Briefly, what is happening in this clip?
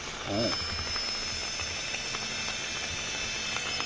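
Bosch electric fuel pump, on its tank hanger and powered outside the tank, running with a steady high whine and a crackle of small clicks throughout. The pump is arcing and shorting out against the hanger, which lacks its rubber isolator.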